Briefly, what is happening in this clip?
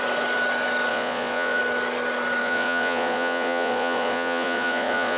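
Branco BSA 800C 2000 W electric leaf blower running in blower mode: a steady high motor whine over rushing air.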